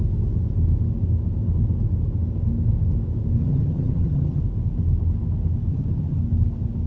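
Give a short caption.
Volvo car heard from inside the cabin while driving on a wet road: a steady low rumble of tyres and engine, with a few faint ticks of rain hitting the windshield.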